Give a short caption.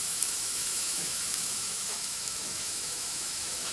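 Chestnuts roasting on a wire grill over hibachi charcoal, sizzling steadily as moisture steams out of their scored shells.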